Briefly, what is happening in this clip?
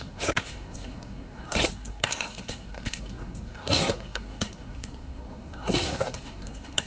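A person eating braised fish: chewing, biting and mouth sounds, with chopsticks and a spoon clinking against the dish and bowl, in irregular short clicks and strokes.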